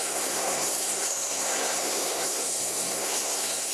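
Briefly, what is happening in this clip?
Amtrak P42DC diesel locomotive's air horn sounding a horn show.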